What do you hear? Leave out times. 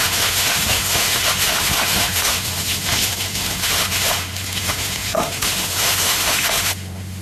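Large kitchen knife cutting raw pork on a plastic cutting board, with scattered sharp knocks of the blade on the board and pieces of meat dropped into a metal bowl.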